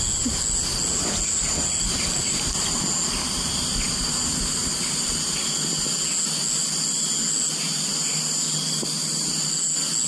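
Insects trilling steadily at a high pitch, one call pulsing on and off. A low rumble underneath stops about four and a half seconds in.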